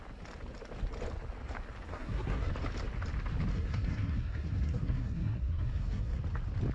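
Mountain bike descending a dirt trail: wind buffeting the microphone and tyres rolling over the ground, with frequent rattling clicks from the bike. The wind rumble grows louder a little over one and a half seconds in as the bike picks up speed.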